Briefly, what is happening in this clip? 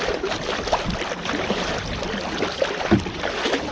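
Kayak paddling on open sea: paddle blades dipping and splashing and water washing along the hull, over wind on the microphone.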